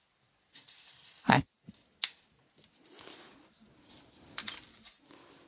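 A bass string being cut with cutters past the tuning post: one sharp snip a little over one and a half seconds in, then faint rustling and a small click as the cut string end is handled at the tuner.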